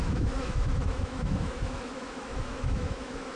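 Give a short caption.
Honey bees humming steadily around an open hive, a dense buzz with several pitches held together.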